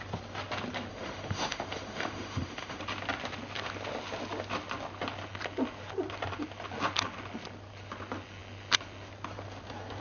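Two-week-old Cardigan Welsh Corgi puppies nursing at their mother: a dense run of small clicking suckling sounds with a few faint squeaks. One sharp click about eight and a half seconds in is the loudest sound.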